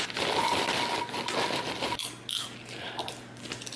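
Popcorn poured from a crinkly snack bag into a ceramic bowl: a rush of rustling and pattering at the start, then scattered light crackles and clicks as the last pieces settle and the bag rustles.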